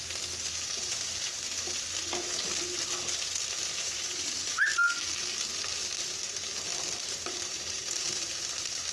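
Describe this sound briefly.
Gongura greens and tomatoes in sesame oil sizzling steadily in a clay pot while a wooden spatula stirs them, with an occasional faint knock of the spatula against the pot.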